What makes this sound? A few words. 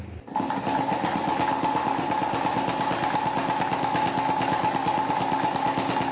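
electric fan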